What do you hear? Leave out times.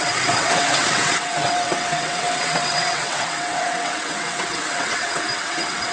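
Stick vacuum cleaner running steadily as it is pushed over a tiled floor: a constant motor whine over the rush of air.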